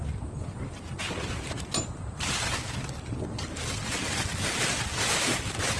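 A sharp metallic click about one and a half seconds in as the peeled-back lid of a sardine tin snaps free, then a thin plastic bag crinkling and rustling, getting louder toward the end.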